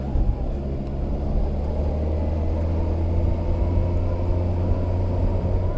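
Sport motorcycle engine running steadily at a low, even speed, with a strong low hum and no revving.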